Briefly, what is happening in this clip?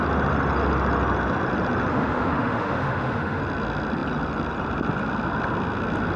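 Steady street ambience of road traffic beside a busy city street.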